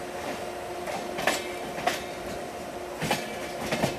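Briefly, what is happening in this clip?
Moving express train's wheels knocking irregularly over rail joints and points, over a steady rumble with a constant droning whine, heard from a coach doorway.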